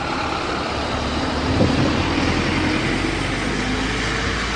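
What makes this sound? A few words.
jet airliner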